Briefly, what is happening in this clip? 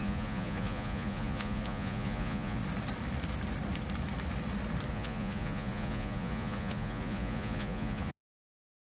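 Korean chive pancake (buchujeon) batter frying in a pan of oil, sizzling steadily with fine crackling.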